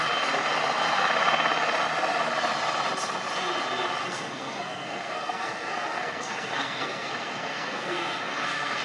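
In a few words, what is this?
helicopter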